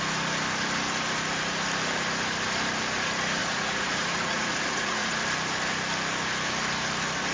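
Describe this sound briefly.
Pontoon boat's outboard motor running steadily, a constant hum with a thin steady whine over an even hiss.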